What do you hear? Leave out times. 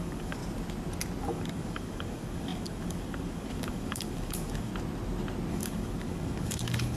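Scattered, irregular small clicks and taps of fingers handling a Palm M515 PDA's circuit board and metal frame while pressing the new battery's small wire connector onto the board.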